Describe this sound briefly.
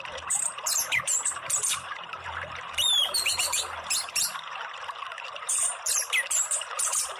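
Orange-headed thrush singing in repeated bursts of quick, high whistles and chatter, with pauses between phrases, over a steady rush of flowing water.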